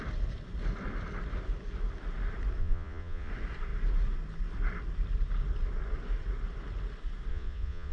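Strong wind buffeting the microphone with a gusting low rumble, over water lapping at a stand-up paddleboard.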